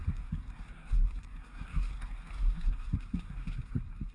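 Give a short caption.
Specialized Big Hit downhill mountain bike descending a gravel and rock trail, heard from a helmet camera: a steady rush of tyre and air noise with frequent hard thumps and rattles as the bike hits rocks and bumps.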